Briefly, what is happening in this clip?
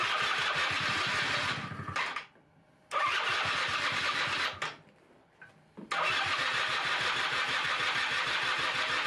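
The 1996 Rexy 50 scooter's two-stroke engine, running for the first time after 13 years in storage.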